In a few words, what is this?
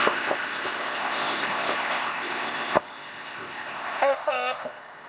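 train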